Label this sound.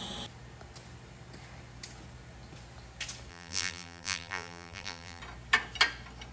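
TIG welder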